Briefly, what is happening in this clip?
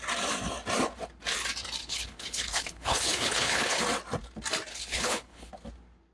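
Paper being crumpled and stuffed into a shipping box as packing, in repeated bursts of crackling.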